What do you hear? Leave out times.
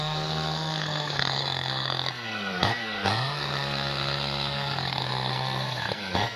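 Jonsered two-stroke chainsaw cutting through branches at high revs.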